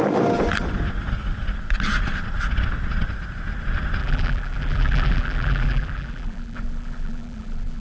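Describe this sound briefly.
Wind rumbling over the microphone outdoors, with a vehicle engine running.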